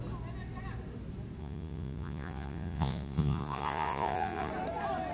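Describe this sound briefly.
Volleyball rally.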